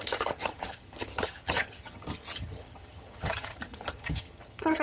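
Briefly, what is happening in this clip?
Clear plastic binder sleeve crinkling and rustling as a photocard is slid into its pocket and the pages are handled, a run of soft crackles and light clicks.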